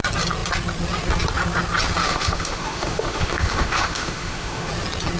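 Clear plastic tub crinkling and chopsticks scraping as saucy marinated food is pushed and tipped out onto a plate: a string of irregular short clicks, crackles and wet slides over a faint steady low hum.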